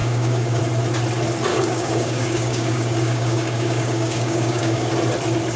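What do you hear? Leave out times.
Old top-load washing machine running empty with a steady motor hum.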